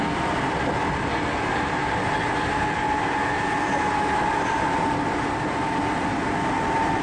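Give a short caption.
Running sound heard inside an Odakyu 8000 series field-chopper electric motor car (Deha 8205) travelling at speed: a steady rumble of wheels on rail and the traction gear. A faint high tone fades in and out over it.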